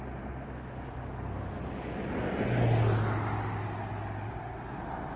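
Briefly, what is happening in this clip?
Several cars passing one after another along a road, each engine and tyre noise rising and fading away.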